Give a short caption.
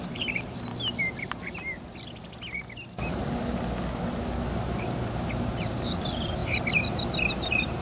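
Songbirds chirping and trilling in open sagebrush grassland, many short calls, over a steady low mechanical hum in the background.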